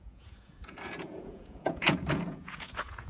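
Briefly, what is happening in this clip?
Aluminium slide-out drawer of a truck toolbox being worked on its runners: groups of sharp metal clacks and rattles.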